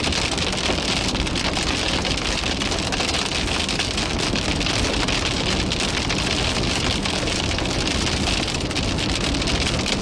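Rain hitting a moving car, heard from inside: a dense, steady patter of drops on the roof and windshield over road and tyre noise.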